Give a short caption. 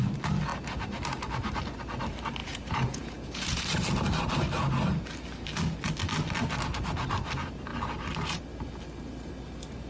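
A chef's knife cutting enoki mushrooms and garlic chives on a wooden cutting board. It comes in several bouts of slicing strokes, with a few sharp knocks of the blade on the board, and rustling as the mushrooms are handled and pulled apart.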